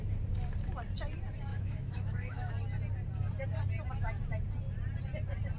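Steady low drone of a tour coach's engine and road noise heard inside the cabin while driving, with passengers' voices murmuring over it.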